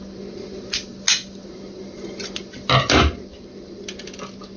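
Scissors snipping 10-pound monofilament fishing line: two sharp snips about a second in, then a louder double knock with a dull thud about three seconds in, and a few faint ticks.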